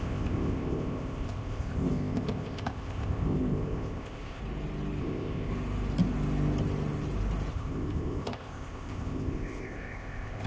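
Sweet potato chips frying in hot oil in a batch electric fryer: a steady sizzle under a low machine hum that comes and goes, with a few light clicks of the wire skimmer against the metal basket.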